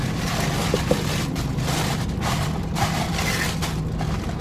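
Cardboard and packaging rustling and scraping in several short spells as a cosmetics mailer box is opened and its contents handled.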